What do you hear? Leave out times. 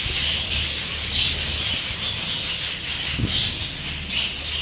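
A flock of budgerigars chattering and chirping continuously while they peck at food, with many small scratchy clicks of beaks working through the food.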